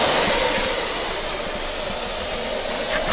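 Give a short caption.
Air hissing out of a caravan's Toyo off-road tyre through a valve-stem tyre deflator, letting it down to 30 psi.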